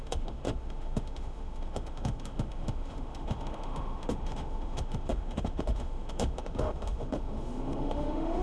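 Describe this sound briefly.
Steady low rumble of road traffic heard from inside a parked car, with scattered sharp clicks.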